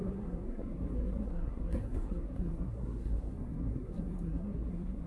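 A car driving along, heard from inside the cabin: a steady low road and engine rumble, with one brief faint tick about one and a half seconds in.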